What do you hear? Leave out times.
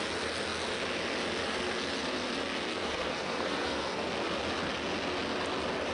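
Short-track stock car engines running loud and steady as the cars lap the oval.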